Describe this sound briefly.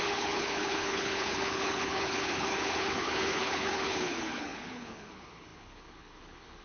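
UD Trucks Quester's diesel engine held at high revs with a steady whine.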